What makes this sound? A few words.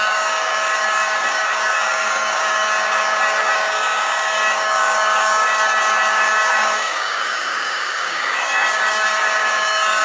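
heat gun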